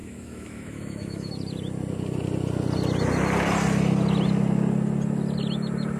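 A motorcycle engine comes closer, growing louder to its loudest about three and a half seconds in and then running on steadily. Birds chirp briefly a few times.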